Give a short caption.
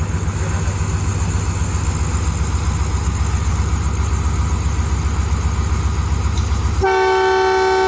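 Diesel-electric locomotive idling with a steady low throb.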